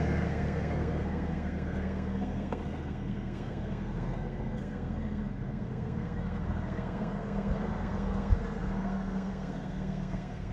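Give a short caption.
A large engine idling steadily.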